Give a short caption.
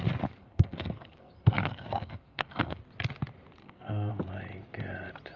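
Small rock hammer digging into stony, gravelly ground: a fast, irregular series of sharp knocks and gritty scrapes as stones are struck and pried loose.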